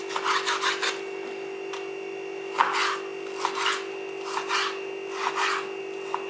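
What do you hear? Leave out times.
Knife slicing raw meat on a wooden cutting board.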